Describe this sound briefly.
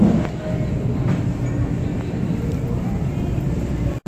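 Supermarket interior ambience: a steady low rumble with indistinct voices of shoppers.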